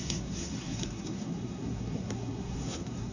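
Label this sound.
handling noise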